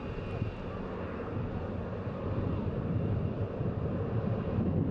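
Twin-engine jet airliner on final approach, its turbofan engines growing louder as it nears. A steady high whine sits over the engine noise and fades after a second or two.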